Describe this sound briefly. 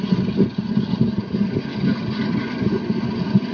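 Diesel-hauled passenger train running steadily, heard from a carriage window: a continuous rumble of the train on the track, played back through laptop speakers.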